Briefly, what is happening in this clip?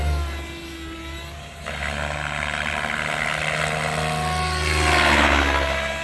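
Electric RC helicopter (Specter 700 with an Egodrift 4530 motor on 12S) flying 3D at a governed head speed of about 2200 rpm, its steady rotor and motor sound swelling and fading over and over as it manoeuvres and loads the blades.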